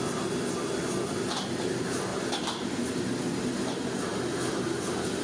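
Gas wok burner running at high flame with a steady rushing noise, while a metal ladle scrapes and clinks against the wok during stir-frying of noodles, a few sharp clinks scattered through.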